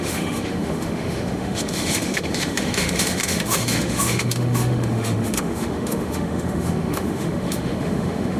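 Eating in a car: chewing fries and a burger with many small crackles of paper food wrappers being handled, over a steady low background hum.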